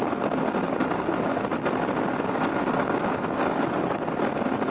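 Riding noise from a 2023 Yamaha Ténéré 700 at highway speed: a steady rush of wind and road noise with the parallel-twin engine running underneath.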